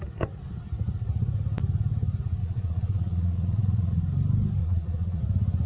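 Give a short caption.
A few sharp clicks and knocks.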